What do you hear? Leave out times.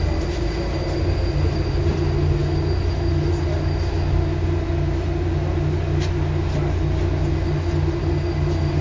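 81-725/726/727 'Baltiets' metro train slowing into a station: steady rumble of the car with the traction motors' whine gliding down in pitch as it brakes. Two sharp clicks come later on.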